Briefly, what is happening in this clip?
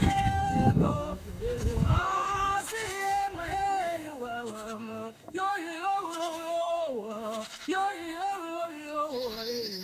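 Goats bleating.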